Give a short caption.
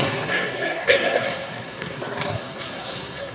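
Futsal match play in a large sports hall: repeated thuds of the ball being kicked and bouncing on the wooden court.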